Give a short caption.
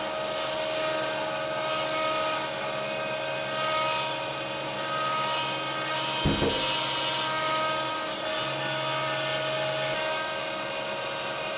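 A CNC router's spindle whines steadily as it cuts through a plywood sheet, with its dust-extraction hose running.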